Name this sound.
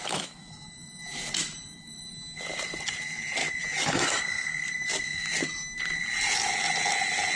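RC car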